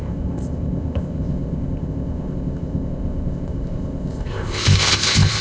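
Low steady rumble inside a car, with a few faint clicks. About four and a half seconds in, a louder hissing slurp of water and air sucked through a straw from a nearly empty tumbler of ice water.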